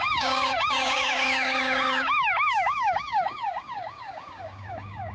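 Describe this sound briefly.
Fire apparatus sirens on an emergency response.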